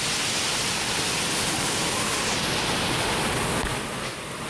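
Steady rush of water spraying and splashing from water-park play fountains, easing briefly about four seconds in.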